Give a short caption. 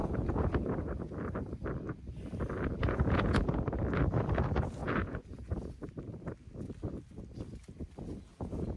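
Elephants moving and jostling at close range: a dense, irregular run of scuffs, knocks and low animal noises.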